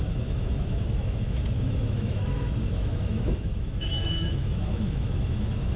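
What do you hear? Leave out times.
Steady low rumble of road traffic and vehicle engines.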